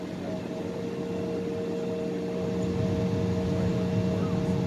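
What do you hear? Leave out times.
Cabin sound of an Embraer E-175 jet taxiing, its two GE CF34 turbofans running at low taxi power: a steady hum with several held tones.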